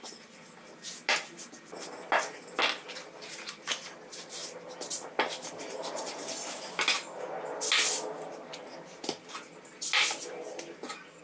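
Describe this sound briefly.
Wooden rolling pin working dough thin on a floured silicone baking mat: soft rolling and handling noise broken by irregular sharp knocks and clicks of the pin against the work surface.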